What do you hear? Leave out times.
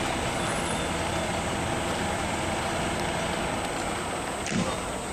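Engine of a small tourist road train's tractor unit running as the train drives slowly along a gravel path.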